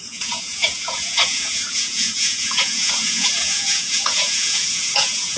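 Fried rice sizzling in a wok while it is stirred, with scraping and tapping of the stirring utensil against the pan. The sizzle comes up under half a second in, and a few sharper, louder knocks come near the end.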